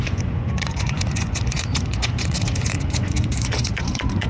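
Foil snack wrapper being crinkled in the hand: an irregular run of sharp crackles that gets busier near the end.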